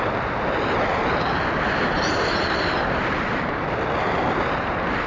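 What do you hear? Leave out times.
Wind rushing over the onboard microphone of a HobbyKing Bixler 1.1 RC foam plane gliding with its brushless outrunner motor throttled back.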